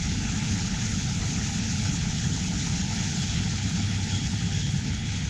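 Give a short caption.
A Versatile RT520 combine harvesting corn, a loud, steady rush of engine and threshing machinery.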